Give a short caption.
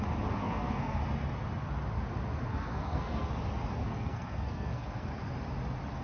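City street traffic: a steady rumble of passing cars.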